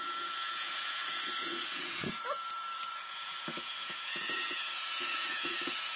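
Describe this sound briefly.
Eufy HomeVac H11 Pure handheld vacuum cleaner running steadily.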